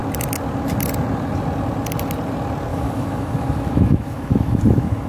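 Boat's engine running with a steady low hum, with a few knocks about four to five seconds in.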